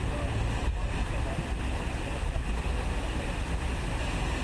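Cabin noise inside a McDonnell Douglas MD-82 taking off: a steady, loud rumble and rush from its rear-mounted Pratt & Whitney JT8D turbofans at takeoff power, with a deep low rumble throughout.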